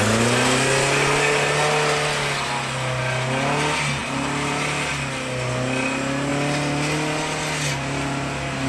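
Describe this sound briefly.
Toyota 22RE four-cylinder engine in a first-generation 4Runner revving hard under load as the truck claws up a steep sand hill.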